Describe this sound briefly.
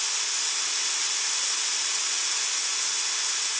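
Small electric motor spinning the encoder disk, with a high, hissy whine.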